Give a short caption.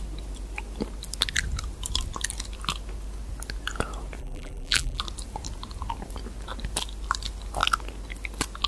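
Dense, irregular crisp clicks and crunching taps.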